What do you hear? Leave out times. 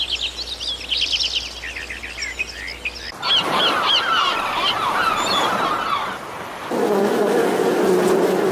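A string of short animal sound clips, each cut off sharply: quick high chirps and squeaks, arching calls, whistled notes, rising calls and fast trills.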